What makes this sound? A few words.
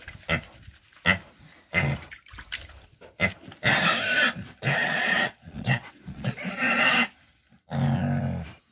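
pig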